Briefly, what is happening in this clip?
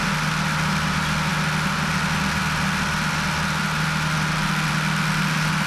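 Piper PA-18-150 Super Cub amphibian's 150 hp Lycoming four-cylinder engine and propeller droning steadily in flight, over a steady hiss.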